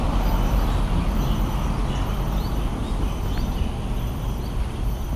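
Steady low outdoor rumble, with faint short bird chirps about once a second through the middle.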